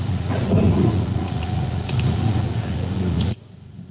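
Computer mouse clicking several times, mostly in quick pairs, over a low room hum, with a thump under a second in. The sound cuts off abruptly about three and a half seconds in.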